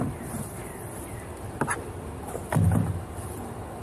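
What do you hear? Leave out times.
Honeybees buzzing around an open hive, broken by a few knocks and thumps.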